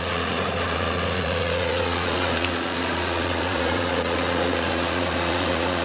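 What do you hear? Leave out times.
Case hydraulic excavator's diesel engine running steadily while it works on the demolition, a continuous low drone with no distinct crashes.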